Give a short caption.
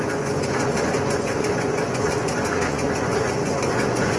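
Electric railway unit hauling a snow spreader, heard from inside its cab: a steady mechanical running noise with a steady hum.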